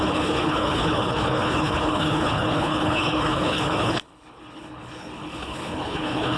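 Steady outdoor background noise with a faint low hum. About four seconds in, a sharp click cuts it to near silence, and the sound then slowly swells back over the last two seconds, like a recording dropping out and recovering.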